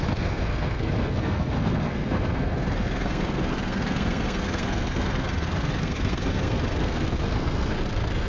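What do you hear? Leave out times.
Go-kart engine running hard at racing speed, heard onboard and mixed with wind noise on the microphone, loud and steady throughout.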